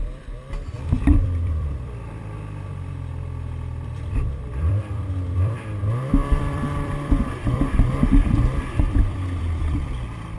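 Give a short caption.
Snowmobile engine running, its pitch rising and falling over and over as the throttle is opened and eased.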